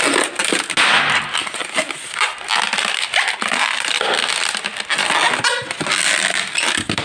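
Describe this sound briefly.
Inflated latex modelling balloons twisted and squeezed by hand, the rubber squeaking and rubbing against itself in a dense, irregular stream.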